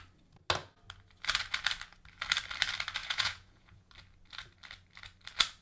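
MoYu 2x2 speedcube being turned quickly by hand, its plastic layers clicking in quick runs with a few single sharp clicks.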